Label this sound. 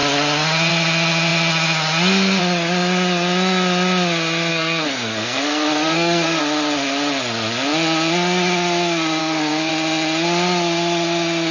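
chainsaw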